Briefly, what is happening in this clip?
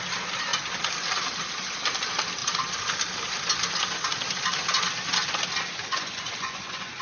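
Hail falling hard, a dense crackle of small ticks and patter from hailstones striking the ground and cars.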